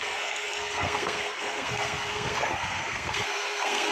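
River water flowing and splashing with small scattered knocks, over a thin steady hum that drops out briefly now and then.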